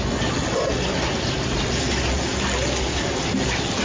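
Steady hiss of food cooking on a gas stove, with a brief voice sound about a second in and a light knock near the end.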